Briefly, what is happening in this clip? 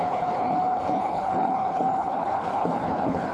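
Running noise recorded inside a Tokyo Metro 16000 series car, with its Mitsubishi IGBT-VVVF inverter and permanent-magnet synchronous motors. As the train pulls away, a rising electric whine from the traction equipment climbs in pitch.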